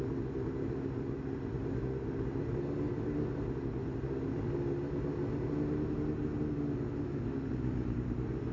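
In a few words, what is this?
motorcycle engine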